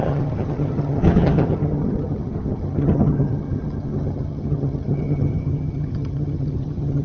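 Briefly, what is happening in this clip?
Thunder rolling and rumbling in a rainstorm, with several heavy peals.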